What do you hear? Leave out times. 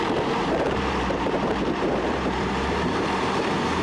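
Heavy diesel machinery engines running with a loud, steady rumble and a dense wash of noise over it.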